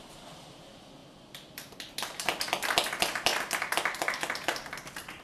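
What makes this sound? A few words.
applause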